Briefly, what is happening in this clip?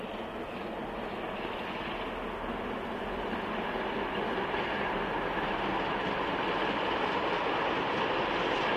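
Steam-hauled passenger train passing: the Thompson B1 steam locomotive working with its coaches rolling, and the Class 47 diesel locomotive at the rear assisting. A steady rumbling that grows gradually louder as the train draws near.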